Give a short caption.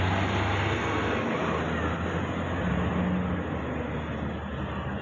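Heavy diesel trucks passing close by, with a low engine drone and tyre noise.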